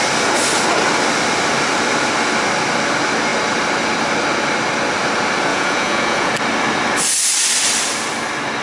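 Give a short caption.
Steady running noise heard inside an R46 subway car: a continuous rumble and hiss from the wheels and running gear.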